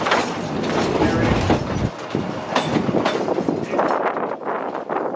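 Durango & Silverton narrow-gauge passenger car rolling along the track: wheels clicking and knocking over the rail joints, and the car rattling. The high rushing hiss fades about three and a half seconds in.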